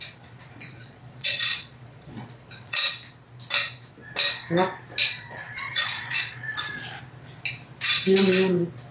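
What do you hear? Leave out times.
Spoons and forks clinking and scraping against glass plates during a meal, a string of irregular sharp clinks.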